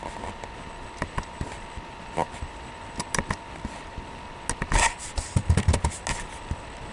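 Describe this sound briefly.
Irregular sharp clicks and knocks, about a dozen scattered through.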